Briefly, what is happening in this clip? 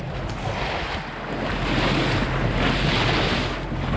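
Bow wave rushing and splashing along the hull of a boat moving at slow speed, over the steady low hum of its outboard engines, with wind buffeting the microphone.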